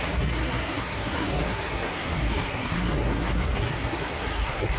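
Steady rumble of a moving car in city traffic: engine and tyre noise with the hum of the surrounding street.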